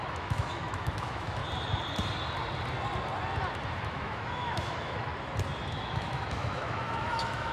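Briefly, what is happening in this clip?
Indoor volleyball played in a huge, echoing hall with many courts: balls are hit and bounce in sharp, scattered knocks over a steady hubbub of players' and spectators' voices.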